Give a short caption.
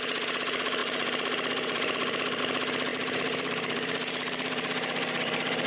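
Onan generator's small gasoline engine running steadily, fed by a newly fitted vacuum-operated fuel pump in place of its failed mechanical pump, showing that the swap works.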